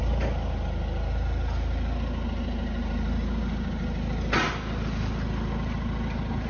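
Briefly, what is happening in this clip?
Hyundai LPG forklift engine running and revving as the forklift drives and lifts pallets, with its reversing beeper sounding in short spells and several sharp clanks from the forks and pallets.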